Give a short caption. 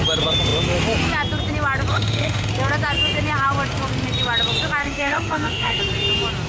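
Voices talking over a steady low rumble of road traffic.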